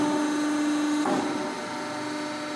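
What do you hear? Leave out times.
Hydraulic ironworker with a CNC punching unit running, its hydraulic unit giving a steady hum.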